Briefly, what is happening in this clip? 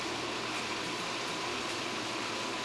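Electric food processor running steadily, chopping carrots, celery, red pepper and zucchini.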